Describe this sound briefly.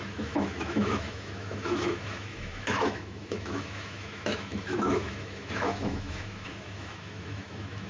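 A spoon stirring chicken in a tomato masala in a kadai, scraping and clinking against the pan over a steady sizzle.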